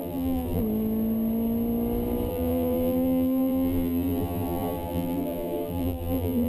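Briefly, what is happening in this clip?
Honda S2000's four-cylinder engine through a Mugen exhaust, heard from inside the cabin while accelerating on track.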